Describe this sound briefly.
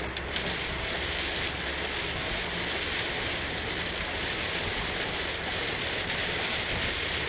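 Steady hiss of rain and wet tyres on the road, heard from inside a Toyota MR2 (AW11) cabin while driving, with a low engine drone underneath.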